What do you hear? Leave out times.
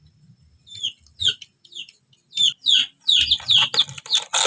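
A young domestic chick peeping over and over.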